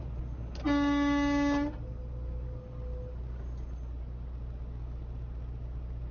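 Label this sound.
truck horn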